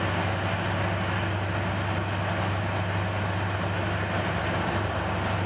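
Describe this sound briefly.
Scania 4-series 580 V8 truck engine heard from inside the cab, pulling at steady revs on the motorway with tyre and road noise underneath.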